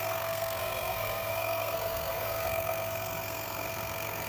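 Greenworks 24 V cordless air compressor running steadily as it pumps air into a truck tyre through a hose on the valve stem, a constant mechanical drone.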